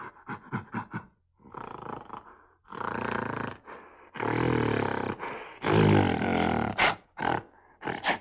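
Gorilla vocalizing: a quick run of short grunts, then longer, pitched calls from about three seconds in.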